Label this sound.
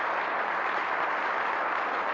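audience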